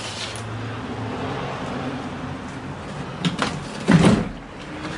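Plastic fuel tank being set down into its rusted steel tank holder, with handling and scraping noise, then a few sharp knocks and thuds about four seconds in and another knock at the end as it settles.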